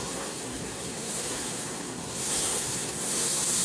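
Epsom salt crystals pouring from a cup into a stainless steel saucepan of hot water: a soft, steady hiss that grows louder in the second half.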